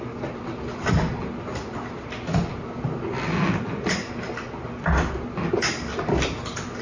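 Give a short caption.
Scattered knocks, clicks and light scrapes of a large framed calendar being shifted against a drywall wall while it is hooked onto two screws.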